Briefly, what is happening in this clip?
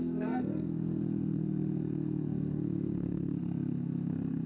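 TopTrail TopLet four-stroke moped engine running under way, its pitch dropping and rising a few times as engine speed changes with the throttle. It has a newly fitted chain tensioner, which the owner says takes away the chain noise.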